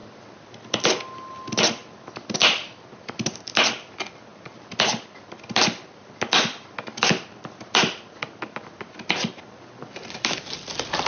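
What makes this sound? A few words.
knife chopping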